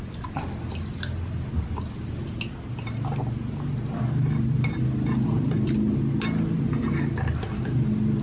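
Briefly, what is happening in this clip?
Close-up eating sounds: chewing of thick chocolate rice porridge (champorado), with a metal spoon clicking against a glass bowl a number of times.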